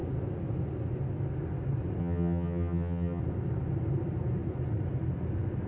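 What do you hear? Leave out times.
Car driving at highway speed, heard from inside the cabin: a steady low rumble of tyres on a wet road and the engine.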